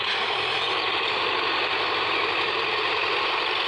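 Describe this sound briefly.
Diesel engines of a JCB 3DX backhoe loader and a farm tractor running in a steady drone.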